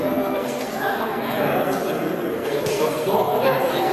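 Indistinct chatter of several voices echoing in a large hall, with a few faint clicks.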